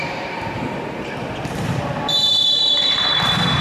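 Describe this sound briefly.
Crowd noise at an indoor basketball game.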